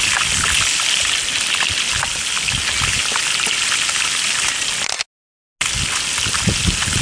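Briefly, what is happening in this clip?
Fish frying in hot oil in a pan over a wood fire: steady, dense sizzling and crackling of the oil.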